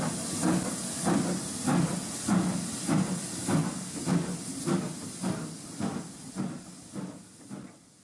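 GWR Hall-class 4-6-0 steam locomotive 6960 'Raveningham Hall' pulling out under steam. Its exhaust beats come evenly, about one and a half a second, over a steady hiss of steam from the open cylinder drain cocks, and fade out near the end.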